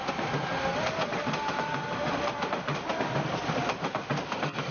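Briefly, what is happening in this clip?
Bangladesh Railway intercity passenger coaches running past close by, wheels clattering over the rail joints in a dense, steady rush. A pitched tone wavers and steps up and down in pitch over the clatter.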